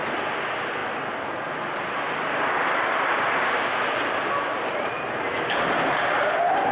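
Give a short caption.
Fried-pellet snack processing machinery running: a steady, rain-like hiss.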